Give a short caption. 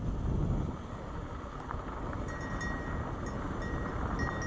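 Wind rushing over a helmet-mounted microphone, mixed with the rumble and crunch of bicycle tyres rolling over a loose dirt trail on a fast downhill.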